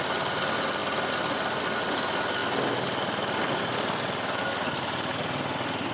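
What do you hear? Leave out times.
Small gas engine of a DR Powerwagon motorized utility cart running steadily after being started, on a test run of its newly fitted fuel tank and fuel line.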